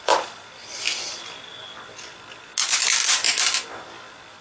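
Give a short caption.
Hands handling small bench items, scissors and a paper or tape strip.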